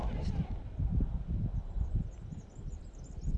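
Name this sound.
wind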